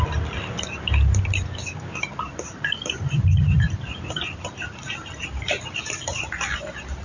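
Metal spoon scraping and clicking against a plastic strainer as orange pulp is pressed to strain the juice: faint scattered small clicks and scrapes, with two dull low thumps, about a second in and about three and a half seconds in.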